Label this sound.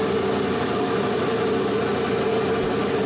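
surface grinder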